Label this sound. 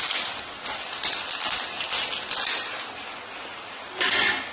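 spatula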